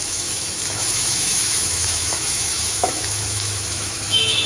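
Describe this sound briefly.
Sweet corn, onion and flour frying in butter in a non-stick pan, sizzling steadily, with a wooden spatula scraping and tapping against the pan as it is stirred; the flour is being lightly roasted in the butter.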